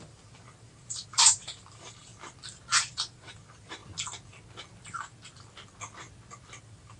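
Close-up crunching and chewing of raw bitter melon eaten with sambal. There are two sharp crunches, about one and a half seconds in and again near three seconds, then a run of lighter chewing crunches.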